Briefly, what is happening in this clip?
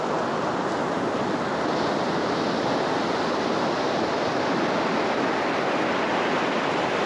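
Ocean surf on a sandy beach: a continuous wash of breaking waves and water running up the sand, swelling and easing.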